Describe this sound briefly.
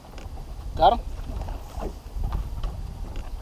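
Wind buffeting the action camera's microphone on an open boat deck.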